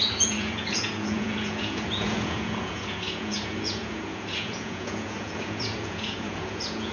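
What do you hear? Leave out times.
White Java sparrows chirping in a cage: many short, high chirps, with a steady low hum underneath.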